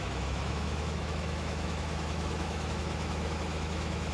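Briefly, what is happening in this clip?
Tractor engine running steadily while pulling a sickle-bar mower-conditioner cutting hay, heard from inside the cab.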